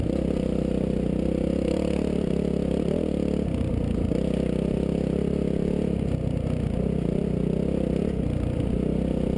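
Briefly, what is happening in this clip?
Dirt bike engine running hard while riding, its pitch rising and falling again and again with throttle and gear changes.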